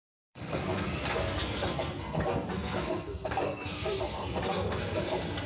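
Weld-seam rolling machine running, its rollers pressing flat the welded seam of a metal flask tube. The noise is a steady mechanical din with uneven surges of hiss, starting about half a second in.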